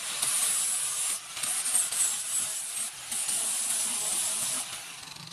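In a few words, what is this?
angle grinder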